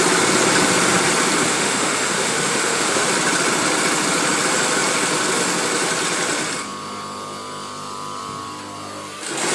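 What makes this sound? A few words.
sewing machine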